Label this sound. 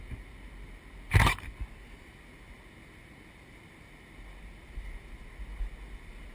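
knocks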